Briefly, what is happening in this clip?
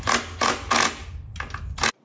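Cordless drill-driver driving screws into a plywood board, heard as three runs of sharp, rapid clicks.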